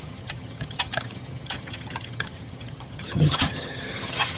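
Scattered small plastic clicks and taps from handling a clock radio's circuit board and working a ribbon cable into its connector, with a louder, duller bump about three seconds in.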